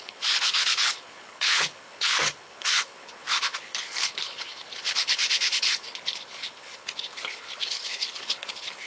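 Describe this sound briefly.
Sanding the sprue nubs off small plastic model-kit parts.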